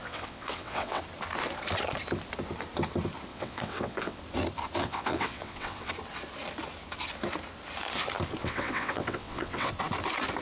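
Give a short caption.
Scissors snipping through heavy RV skirting fabric, with the stiff sheet rustling and scraping as it is held and pulled: a string of short, irregular snips and crinkles.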